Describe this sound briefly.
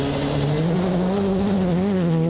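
Rally car engine running hard on a gravel special stage.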